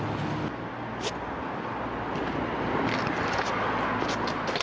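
Stunt scooter wheels rolling over paving, a steady rough noise with a few sharp clacks; the sound breaks off briefly near the end.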